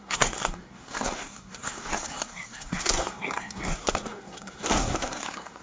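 Footsteps crunching through dry brush and grass, about one step a second. A bird calls faintly in short repeated chirps partway through.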